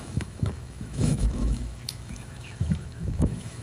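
Room noise with scattered soft clicks and knocks, a dull low thud a little over a second in, and one sharp knock about three and a half seconds in, the loudest sound.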